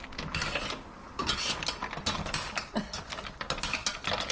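A stainless steel pot lid is lifted off, then a metal spoon stirs steamed mussels in their shells, with quick clattering clicks and scrapes of shell and spoon against the pot.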